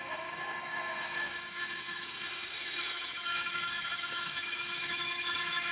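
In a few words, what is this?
CNC spindle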